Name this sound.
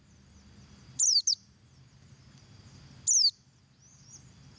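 white-eye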